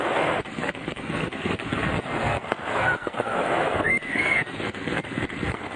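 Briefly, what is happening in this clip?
Aerial firework display: a rapid, continuous barrage of bangs and crackles from rockets and bursting shells.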